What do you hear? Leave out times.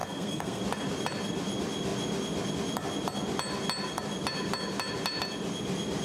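Forging a hot steel knife blank: rapid, repeated hammer blows on the anvil.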